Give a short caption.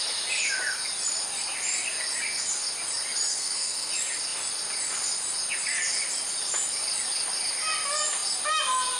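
Outdoor ambience of a steady high-pitched insect chorus, with many short bird chirps and calls scattered through it.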